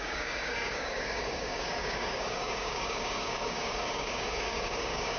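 Hair dryer fitted with a diffuser blowing steadily on wet curly hair: an even rush of air with a faint high whine.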